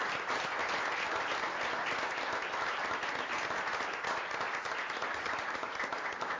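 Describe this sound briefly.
Audience applauding.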